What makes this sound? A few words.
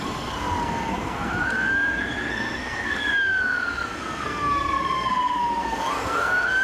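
siren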